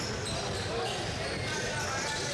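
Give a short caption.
Basketball game in a large gym: a basketball bouncing on the hardwood floor under steady crowd and player chatter.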